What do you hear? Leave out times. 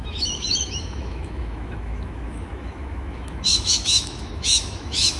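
Wild birds chirping and calling in short bursts.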